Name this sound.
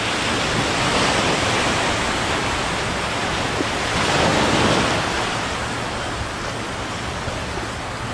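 surf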